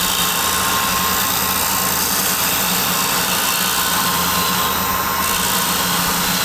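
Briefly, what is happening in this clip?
Wood lathe running while a negative-rake round-nose scraper cuts the spinning basswood bowl.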